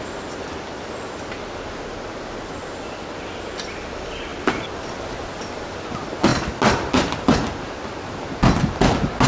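Hands slapping the canvas wall of a Kodiak Flex-Bow canvas tent to knock pollen off it: one sharp slap a little before the middle, then two quick runs of about four slaps each.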